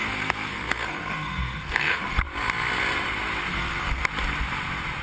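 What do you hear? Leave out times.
Motocross dirt bike engine, heard from a helmet-mounted camera, revving up and dropping back again and again as the rider works the throttle around the track. Sharp knocks come through throughout.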